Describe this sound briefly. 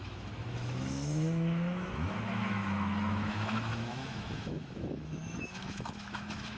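BMW E34 M5 3.8's straight-six engine revving up and down repeatedly as the car drifts.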